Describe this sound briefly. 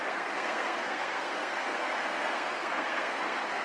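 Steady rushing of whitewater river rapids over rocks.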